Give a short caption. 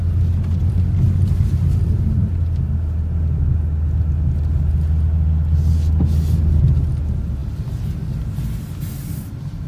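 A car driving on a snow-covered road, heard from inside the cabin: a steady low rumble of engine and tyres, with a few faint clicks.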